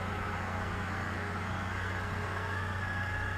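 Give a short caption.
Large mobile crane's diesel engine running steadily with a deep hum while it hoists a heavy load.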